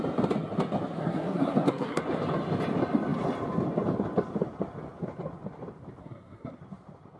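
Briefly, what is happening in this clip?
A steam-hauled train of bogie coaches approaches, passes close by and fades away.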